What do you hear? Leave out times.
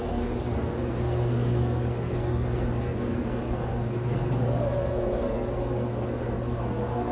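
Steady low mechanical hum and rumble filling an underground train station concourse, with faint wavering tones above it.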